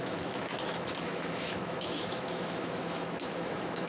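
A hand rubbing and pressing stickers flat on the paper pages of a planner: faint paper rustles and light taps, with one sharper click a little before the end.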